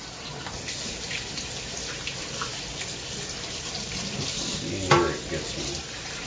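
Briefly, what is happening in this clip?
Kitchen tap running into a stainless steel sink while baking soda paste is rinsed off a non-stick pan, with a few sharp knocks as the pan is handled.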